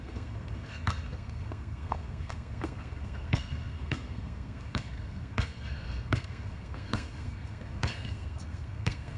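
A basketball being dribbled: about a dozen sharp bounces, roughly one every second or a little faster, over a steady low rumble.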